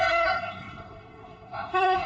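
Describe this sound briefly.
Train horn sounding three short blasts.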